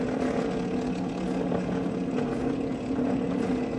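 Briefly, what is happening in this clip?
Benchtop drill press running with a steady motor hum while it drills small 9/64-inch holes in a piece of angle aluminum.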